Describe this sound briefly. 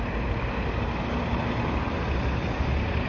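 Steady road traffic at a highway interchange: a continuous stream of vehicles passing, including heavy trucks, the noise swelling and easing as they go by.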